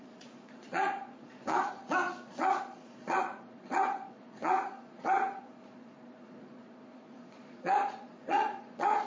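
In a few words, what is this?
dog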